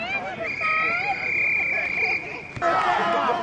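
A referee's whistle blown in one long steady blast of about a second and a half, over the chatter of people on the sideline. Near the end the chatter suddenly gets louder.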